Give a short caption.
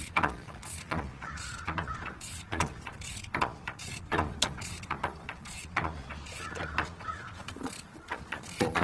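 Hand tool work on metal: a socket ratchet wrench clicking in quick, irregular runs, with scattered sharp metal clicks and knocks, over a low steady hum.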